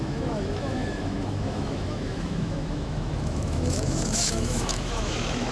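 Steady low rumble of a passing motor vehicle, with a hiss that swells about four seconds in and then fades.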